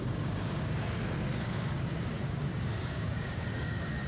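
Steady low rumble of outdoor background noise, like a distant motor, with a faint thin high tone above it that fades out near the end.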